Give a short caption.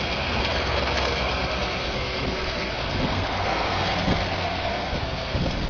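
Military trucks in a convoy driving past one after another, their engines running steadily, the sound swelling and fading as each vehicle goes by.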